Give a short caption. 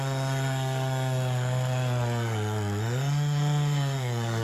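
Huztl MS660-clone two-stroke chainsaw running flat out as it mills a big cherry log lengthwise, the engine note sagging briefly under load several times.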